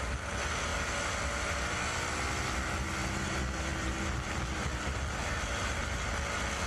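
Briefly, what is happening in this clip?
360 sprint car's V8 engine heard onboard at racing speed on a dirt oval, running hard with its note rising and falling repeatedly as the throttle comes on and off through the turns.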